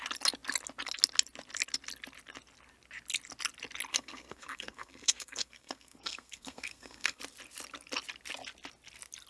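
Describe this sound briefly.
Close-miked ASMR eating: a person chewing slippery ocean sunfish jelly, a steady stream of short wet mouth clicks and smacks.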